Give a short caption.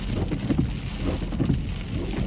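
Rain pattering on a car's windshield and roof, heard from inside the cabin, with the windshield wipers sweeping and squeaking over the glass: the wiper blades are worn and due for replacement.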